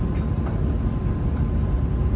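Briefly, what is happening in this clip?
Carriage interior noise of the Rokumon tourist train: a steady low rumble of the running train.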